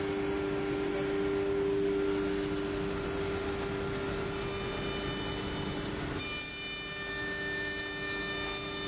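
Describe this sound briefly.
Philicam F4 1325 CNC router running, its spindle giving a steady high whine over a rushing noise.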